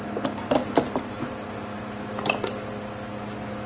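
Scattered light metallic clicks and knocks of hand tools on a Briggs & Stratton single-cylinder engine being taken apart, about six of them in the first three seconds, over a steady hum.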